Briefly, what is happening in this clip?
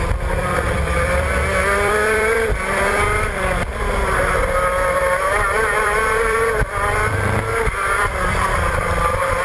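Two-stroke shifter kart engine at racing speed, heard from on board. Its pitch climbs, drops back and climbs again over and over as it is revved out and run through the gears.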